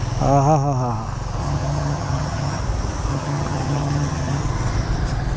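Motorcycle engine running steadily at low speed, a constant low hum with road noise, heard from the rider's seat.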